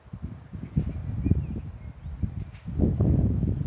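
Wind buffeting the microphone: an uneven, gusty low rumble that grows stronger about a second in and is heaviest near the end.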